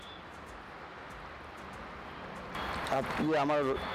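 Steady outdoor background noise, an even rush with no distinct events. A man begins speaking about three seconds in.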